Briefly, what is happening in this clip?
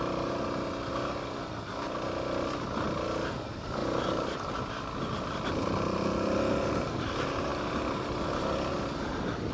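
Suzuki DR-Z400S single-cylinder four-stroke engine riding up a rocky dirt trail, its revs rising and falling repeatedly with the throttle.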